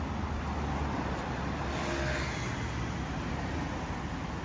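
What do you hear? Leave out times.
Road traffic.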